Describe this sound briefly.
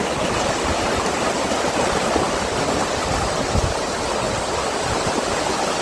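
Steady rushing water.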